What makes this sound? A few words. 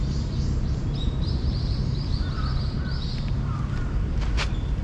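birds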